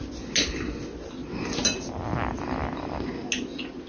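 A metal fork clinking against a ceramic dinner plate while picking through food, a few light clicks spaced about a second apart.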